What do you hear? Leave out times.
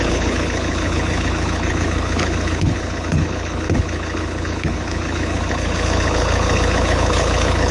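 Car engine idling steadily.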